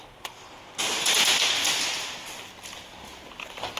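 Airsoft guns firing: a sudden rattling burst of rapid clicks about a second in, fading over about two seconds, with a few single clicks after it.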